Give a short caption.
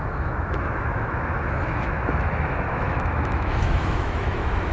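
Ferrari 599 GTB Fiorano's V12 engine idling steadily.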